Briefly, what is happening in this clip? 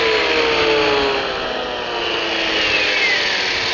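HK500GT electric RC helicopter, its motor and rotors whining steadily in a hover at a head speed of about 2630 rpm.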